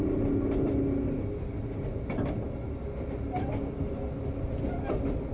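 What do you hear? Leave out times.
Sotetsu 9000 series electric train with Hitachi IGBT VVVF drive running at speed, heard from inside the car: wheels clicking over rail joints over a steady hum from the motors and drive.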